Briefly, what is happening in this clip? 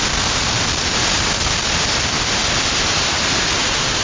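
Homemade turbocharger-based jet engine running loud, a jet roar with a high turbine whine.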